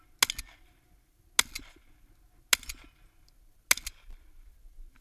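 Remington 1100 gas-operated semi-automatic shotgun firing four shots a little over a second apart, each a sharp crack with a short echo off the berm.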